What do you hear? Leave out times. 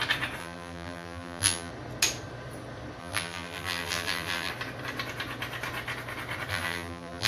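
Hand salt and pepper grinders being twisted: a fast, even clicking of the grinding mechanism in two stretches, with a few sharp knocks in between.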